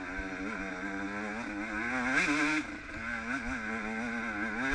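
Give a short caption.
Yamaha YZ125 two-stroke single-cylinder dirt bike engine, heard onboard, revving up and down as the rider works the throttle over rough trail. Its pitch rises and falls continually.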